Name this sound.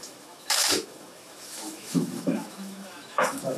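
camera shutter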